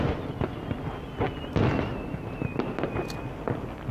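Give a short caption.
Aerial firework shells bursting in a dense, irregular run of sharp bangs and crackles, with several much louder booms. A faint high whistle that falls in pitch comes and goes several times.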